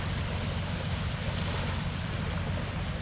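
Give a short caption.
Small waves lapping gently on a sandy shore, rising and falling in soft swells over a steady low wind rumble on the microphone.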